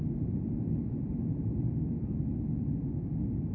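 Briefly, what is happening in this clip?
Steady low rumble of engine and airflow noise inside an airliner cabin during the descent to land.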